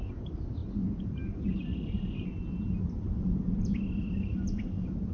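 Lake ice singing out of sight across the water as it melts: a low hum underneath, high ringing tones, and three quick falling whistles in the last two seconds.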